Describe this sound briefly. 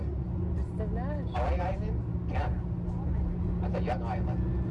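Steady low drone of a tour bus engine heard from inside the cabin while driving, with indistinct voices over it.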